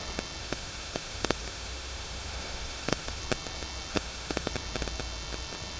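Boiled eggs shallow-frying in hot oil in an aluminium kadai: scattered small crackles and pops of spitting oil over a steady low hum.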